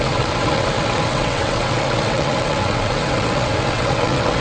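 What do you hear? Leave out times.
Air-conditioning units running outside: a steady mechanical hum under fan noise.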